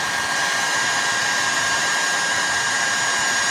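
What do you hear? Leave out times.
Heat gun running steadily, a rush of hot air with a steady high whine through it, heating a chainsaw crankcase's main bearing toward about 230 degrees so the case can be assembled.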